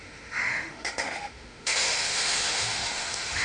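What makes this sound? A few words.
frying oil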